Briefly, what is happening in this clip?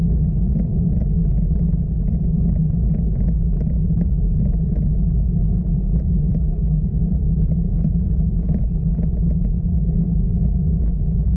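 Steady low rumble of road and wind noise from a road bike being ridden uphill, picked up on the camera's exposed microphone, with faint scattered ticks from the road surface.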